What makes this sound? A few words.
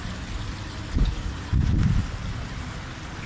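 pool water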